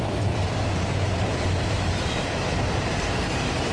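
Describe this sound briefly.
Norfolk Southern autorack freight cars rolling past close by: a loud, steady rumble of steel wheels on the rails.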